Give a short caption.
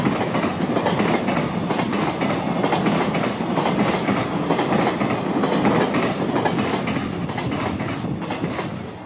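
Container freight train running through a station without stopping.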